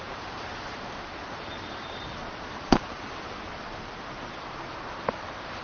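Steady rain falling, an even hiss, with one sharp knock about two and a half seconds in and a fainter tick near the end.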